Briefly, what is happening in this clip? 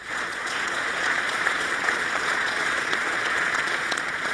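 Crowd of legislators applauding.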